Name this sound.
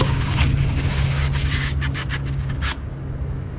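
footsteps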